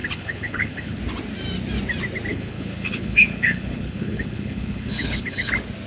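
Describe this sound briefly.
Bulbuls at the nest chirping.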